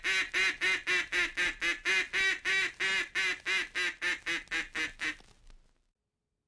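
Duck call blown in a long, even string of mallard-style quacks, about three a second, that weakens and stops about five and a half seconds in. Heard from an old 78 rpm record transfer.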